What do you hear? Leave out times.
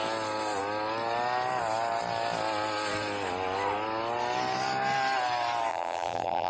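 Petrol brush cutter engine running.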